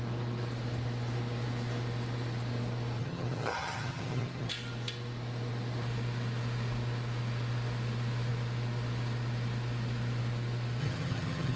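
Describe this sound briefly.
Steady low mechanical hum of kitchen equipment.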